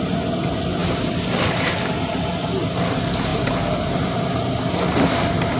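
Car engine idling, heard from inside the cabin: a steady low hum.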